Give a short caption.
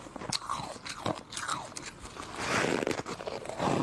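Chunks of refrozen deep-freezer frost being bitten and chewed: a dense run of crisp, crackly crunches, bite after bite.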